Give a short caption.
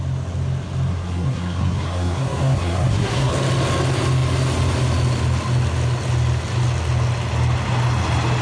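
GEK-class diesel-electric locomotive 4018 hauling a passenger train past.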